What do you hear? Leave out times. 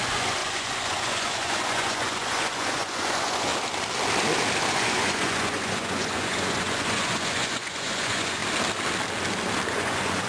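Steady splashing hiss of water pouring from a garden fountain's spout into its pond basin.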